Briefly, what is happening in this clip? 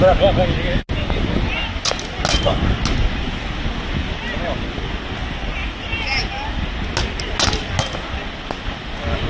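Volleyballs struck by players' hands and forearms in passes and sets: sharp slaps at irregular intervals, sometimes two or three in quick succession.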